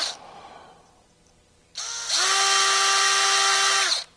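Cordless drill spinning a number 55 (0.050 in) bit to drill out a carburetor main jet, enlarging it because the engine runs too lean. A brief spin at the start, then a longer run of about two seconds beginning about two seconds in, its whine rising in pitch as it comes up to speed and then holding steady.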